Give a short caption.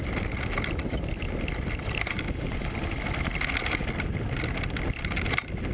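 Mountain bike descending a rocky downhill trail, heard through a bike-mounted GoPro: a loud, steady rush of wind and rattle from the bike jolting over stones.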